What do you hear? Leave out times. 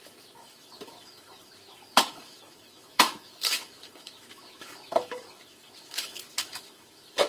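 Machete chopping and splitting firewood logs.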